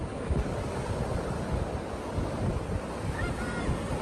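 Ocean surf washing on a beach, with wind buffeting the microphone.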